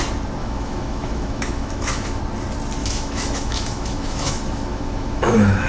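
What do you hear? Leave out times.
A knife slitting the tape along the top of a cardboard shipping box.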